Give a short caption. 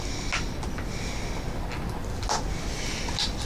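A small cardboard product box being handled and opened by hand: four sharp clicks.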